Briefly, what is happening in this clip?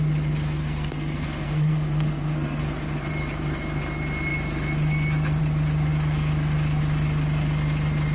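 Diesel engine of an Alexander Dennis Enviro200 single-decker bus droning steadily, heard from inside the cabin.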